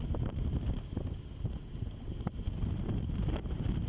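Wind buffeting the microphone on a sailing yacht under way, a loud, gusting low rumble, with a couple of sharp clicks about two and a half and three and a half seconds in.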